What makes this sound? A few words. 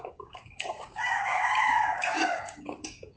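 rooster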